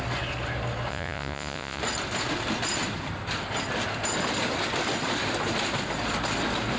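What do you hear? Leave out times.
Diesel end-cab switcher locomotive running with a steady low engine drone as it approaches and passes.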